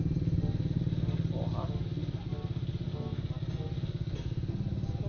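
A motorcycle engine idling with a steady, even pulse.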